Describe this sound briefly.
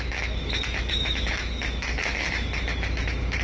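Fishing boat's engine droning low and steady.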